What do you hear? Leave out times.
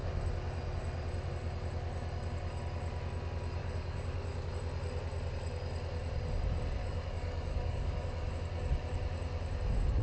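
Toyota Tundra V8 idling just after start-up, with a steady high-pitched squeal from the engine's accessory drive belt: a belt squeal, not the brakes.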